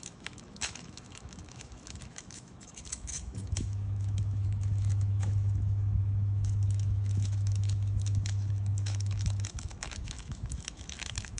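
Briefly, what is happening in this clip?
A foil snack wrapper crinkling and tearing as it is opened by hand, with paper rustling.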